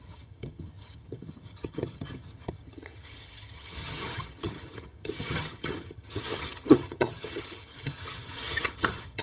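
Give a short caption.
Hands squeezing, stretching and tearing fluffy slime.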